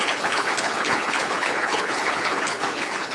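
Audience applauding, many hands clapping together in a dense, steady patter that dies away near the end.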